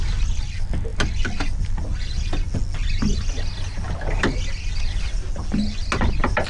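A steady low rumble with scattered sharp clicks and knocks throughout.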